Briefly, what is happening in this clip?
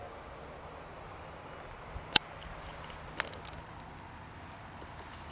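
Steady outdoor background hiss with a few faint, short high chirps.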